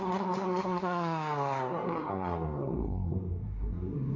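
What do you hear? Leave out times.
Car engine breathing through a Buddy Club Spec II exhaust run without its silencer, on long-tube headers.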